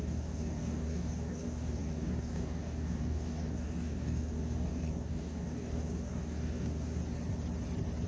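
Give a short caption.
A steady low mechanical hum that holds unchanged throughout.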